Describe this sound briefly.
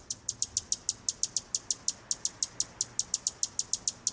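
Tiny, high-pitched peeps, most likely a hummingbird nestling begging to be fed.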